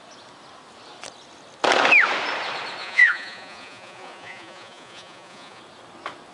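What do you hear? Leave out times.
Distant gunfire.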